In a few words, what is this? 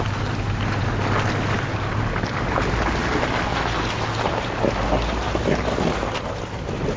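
off-road vehicle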